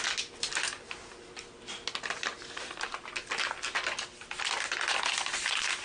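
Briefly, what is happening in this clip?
Plastic mold liner crinkling as it is peeled off a freshly unmolded loaf of soap, in irregular bursts.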